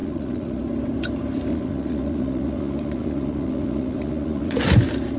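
Steady low hum of an idling car heard inside the cabin, with a short sip through a straw about four and a half seconds in.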